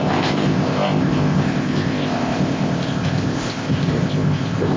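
A steady low hum, with faint voices over it.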